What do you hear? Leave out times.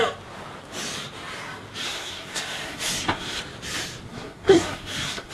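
A woman gagged with tape over her mouth breathing hard in quick, noisy snorts and gasps through her nose.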